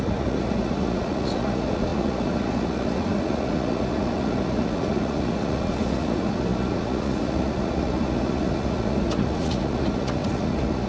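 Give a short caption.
Steady, unbroken rumble of a vehicle in motion: road and engine noise with a faint steady hum.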